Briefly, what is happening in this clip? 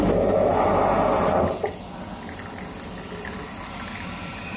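Coffee Day coffee vending machine humming steadily as it dispenses a cappuccino.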